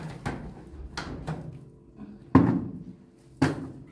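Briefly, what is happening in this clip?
A series of irregular knocks and thumps, about six in all.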